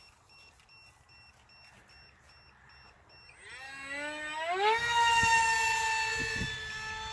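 A low-battery alarm beeps faintly about twice a second. Then the electric motor and fan of a radio-controlled jet model whine as it comes by low: the pitch climbs sharply about three and a half seconds in, then holds high and steady.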